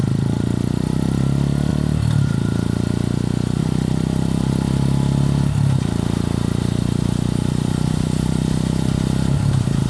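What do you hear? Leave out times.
Suzuki Gixxer 150's single-cylinder four-stroke engine running with an even, quick pulse.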